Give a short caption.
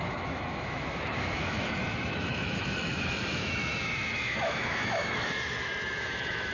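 Jet airliner flying past on its landing approach.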